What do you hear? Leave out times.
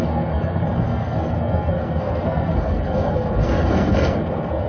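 Tatra KT4D articulated tram heard from inside while riding: a steady low rumble of the running gear, with the traction motors whining and rising in pitch as the tram gathers speed.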